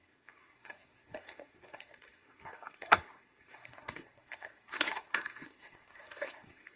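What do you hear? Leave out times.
Great Pyrenees chewing a dog biscuit.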